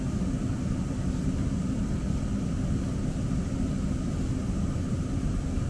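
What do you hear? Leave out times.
Steady low rumble and hum inside a light-rail car moving slowly, with a faint high steady whine.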